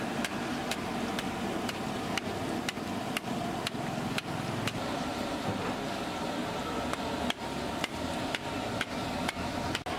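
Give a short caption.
Kachoris deep-frying in a large iron kadhai of hot oil with a steady sizzle.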